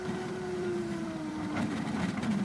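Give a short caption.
Engine of a Yutong ZK6831HGA city bus, heard from the driver's seat while driving.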